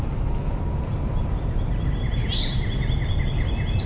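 Steady low background rumble of room tone. About halfway through, a small bird gives a faint, rapid chirping trill with one quick upward-sweeping note.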